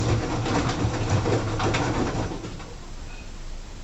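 LG AiDD direct-drive front-loading washing machine tumbling a wet load in its heated main wash: clothes and water slosh and slap in the drum over a low motor hum. The drum stops about two and a half seconds in.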